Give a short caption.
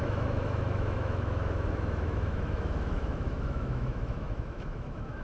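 Kawasaki Versys 650 parallel-twin motorcycle engine and wind rush heard from the rider's helmet-mounted camera while riding.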